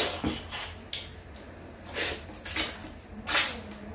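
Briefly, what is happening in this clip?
A person sucking and slurping flesh off pieces of boiled armored catfish held to the mouth. The sound comes as several short, wet bursts.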